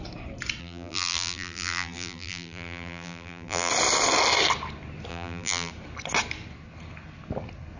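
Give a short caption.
Mouth sounds of eating: crunching and chewing on crispy deep-fried crucian carp.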